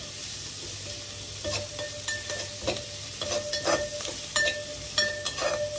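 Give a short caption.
Chopped onion frying in hot mustard oil with garlic and whole spices.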